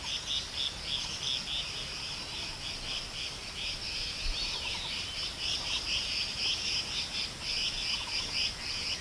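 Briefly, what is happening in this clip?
A chorus of insects chirring without a break: a steady high-pitched buzz with a faster, rapidly pulsing layer just beneath it.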